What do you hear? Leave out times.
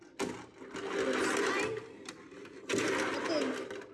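Fingerboard wheels rolling back and forth across a small halfpipe ramp.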